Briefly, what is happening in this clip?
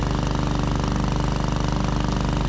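PowerSmart 144cc OHV single-cylinder push mower engine running steadily while mowing in mulching mode.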